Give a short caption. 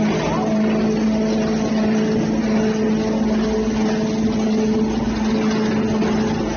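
Small hammer mill shredder running steadily at speed: a constant, loud mechanical hum with an even rushing noise over it.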